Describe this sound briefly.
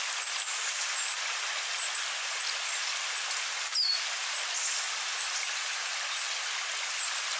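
Forest ambience: the steady hiss of a gentle stream, with small birds chirping and calling throughout in short high notes and a few quick trills.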